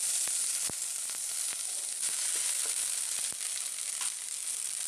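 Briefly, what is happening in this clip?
Garlic paste and a dried red chilli sizzling in hot refined oil in a steel kadai, with a few sharp knocks as a wooden spatula stirs against the pan.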